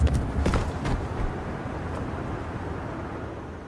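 A man hit by a car tumbling on the asphalt: a few scattered knocks in the first second or so, over a rumbling tail from the crash that steadily fades away by the end.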